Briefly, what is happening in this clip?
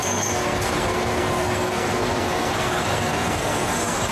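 Car body-shop production line machinery running steadily: a continuous rumble of conveyors and robots with faint high squeals.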